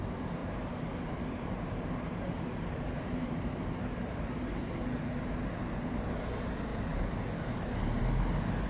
St. Gallen (CH), bus traffic
market place, bus station.
recorded june 27th, 2008, around 10 p. m.
project: "hasenbrot - a private sound diary"
Saint Gallen, Switzerland